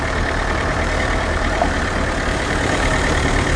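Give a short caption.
Car engine running and tyres rolling over a rough dirt track, heard from inside the car as a steady low rumble.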